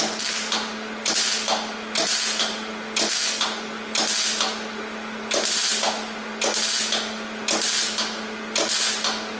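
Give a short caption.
MIG welder stitch-welding a steel patch panel into a rusted-out truck fender.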